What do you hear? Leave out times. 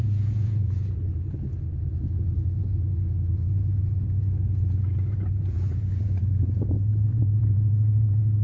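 Off-road 4x4 vehicle's engine running under way with a steady low drone.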